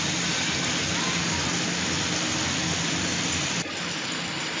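Oil sizzling steadily as mini singaras deep-fry in a pan, dropping a little quieter about four seconds in.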